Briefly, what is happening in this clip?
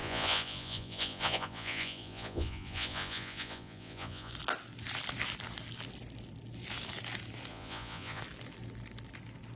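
Bubble wrap being twisted in the hands: plastic crinkling with scattered sharp pops of bursting bubbles.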